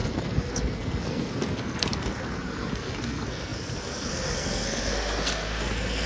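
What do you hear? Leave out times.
Wheels of hard-shell rolling suitcases running over rough asphalt: a steady, dense rattle with scattered small clicks, mixed with wind on the microphone.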